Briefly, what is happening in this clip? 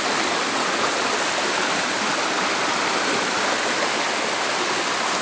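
Water of a small rocky stream rushing steadily over stones.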